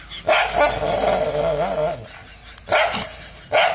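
A dog barking at its own reflection in a mirror: three loud barks, about half a second in, near three seconds and just after, the first drawn out for over a second.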